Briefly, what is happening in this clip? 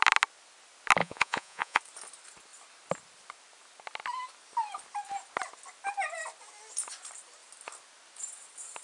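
Jagdterrier whining in two spells of short, high-pitched, falling whimpers, with a quiet gap between them.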